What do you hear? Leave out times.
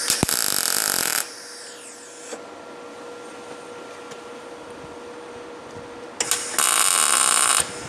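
MIG welder laying two tack welds on a steel plate: two bursts.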